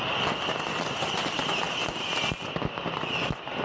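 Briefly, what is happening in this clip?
A beehive rack of bottle rockets firing into a crowd: a dense, unbroken barrage of cracks and pops, with a steady high-pitched tone running through it.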